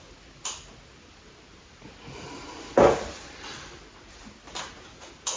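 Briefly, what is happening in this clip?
Handling noise from PVC drain plumbing work.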